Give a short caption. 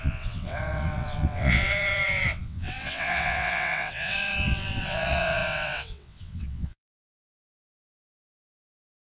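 Harri sheep bleating over and over, one long wavering call after another from several ewes at different pitches, with short pauses between calls.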